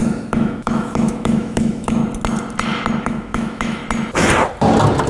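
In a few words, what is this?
hammer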